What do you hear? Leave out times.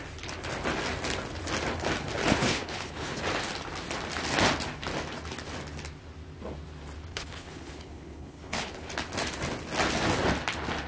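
Clothing and fabric rustling and handling noises close to the microphone, in two spells, with a few knocks.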